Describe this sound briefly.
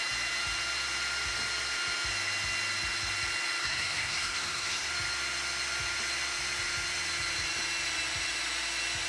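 Cordless drill running steadily under load as a multipurpose bullet-point drill bit bores into a pine log's end grain, the motor whining with the hiss of the bit grinding wood. The pitch sags slightly as the bit bites in. The grinding cut heats the wood until it smokes and scorches.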